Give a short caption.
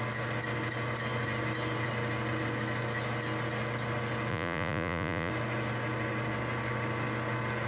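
Metal lathe running with a steady hum as its chuck turns a chainsaw cylinder.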